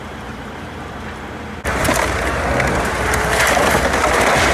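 Kobelco excavator's diesel engine running steadily. About one and a half seconds in, louder cracking and splintering of wooden barn timbers begins as the machine tears into the old barn, with the sharpest snaps a little before the end.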